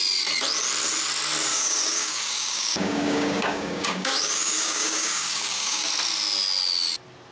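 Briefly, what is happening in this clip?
Electric miter saw cutting wood.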